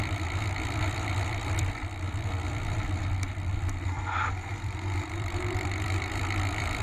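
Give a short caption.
Wind buffeting the microphone of a camera on a moving mountain bike: a loud, steady rumble.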